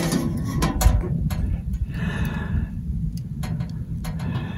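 Wood kindling fire crackling inside a stainless-steel camping stove: irregular sharp ticks and pops over a low rumble, with a brief hiss about two seconds in.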